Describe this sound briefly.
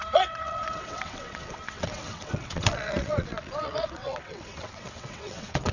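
Football practice drill sounds.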